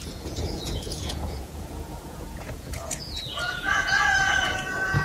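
A faint, drawn-out bird call starting about three and a half seconds in and held for about two seconds.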